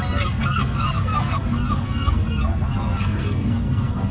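A flock of birds calling at once: many short, arching calls overlapping without a break, over a steady low drone.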